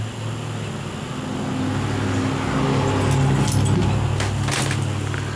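A motor running with a steady low hum that swells louder over a few seconds, then a few sharp clicks and jingles about three and a half to four and a half seconds in.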